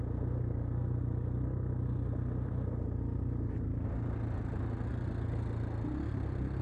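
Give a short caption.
Quad bike (ATV) engine running steadily.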